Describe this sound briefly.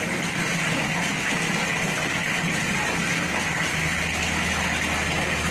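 Steady gush of running water, even and unbroken.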